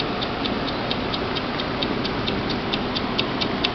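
Mechanical wind-up dial timer ticking steadily and faintly, about four ticks a second, as it counts down.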